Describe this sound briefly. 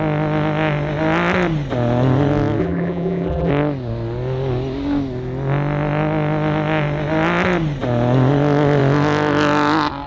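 Honda Ridgeline trophy truck's HRC twin-turbo V6 running hard at steady high revs over a dense bed of wind and terrain noise.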